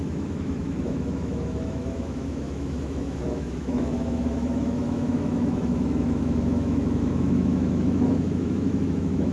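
Hitachi top-loading washing machine running: a steady low hum that gets louder about four seconds in.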